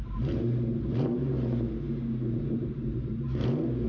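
Ford 4.6-litre V8 of a 1999–2004 Mustang GT, through a DNA Motoring catback and JBA off-road H-pipe, revved up from idle about half a second in and held at raised revs, with a few sharper throttle blips.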